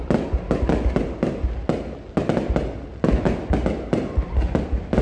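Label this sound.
fireworks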